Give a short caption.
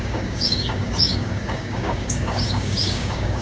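Felt-tip Sharpie marker squeaking against the latex of an inflated balloon as it is drawn across it.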